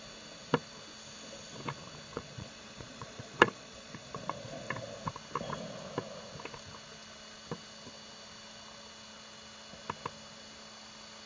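Underwater audio from a diver's camera: a steady hiss with a faint constant hum, broken by scattered sharp clicks and knocks, the loudest about three and a half seconds in, with a short spell of busier noise and clicking in the middle.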